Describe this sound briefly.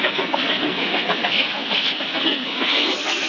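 Steady, dense machine noise of a running corn flake and cereal production line, its conveyors and rotating drum.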